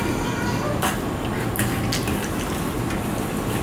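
Eating with the fingers from a steel plate: a handful of soft clicks and taps over a steady low hiss.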